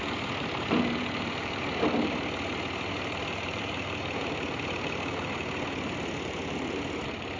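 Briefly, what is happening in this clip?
Kubota loader tractor's diesel engine running steadily, with a few short knocks.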